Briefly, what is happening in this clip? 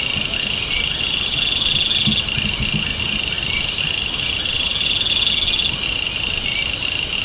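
Night insect chorus of crickets.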